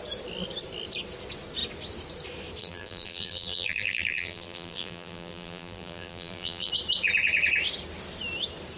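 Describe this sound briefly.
Songbirds singing in short varied phrases of high chirps, sweeps and rapid trills.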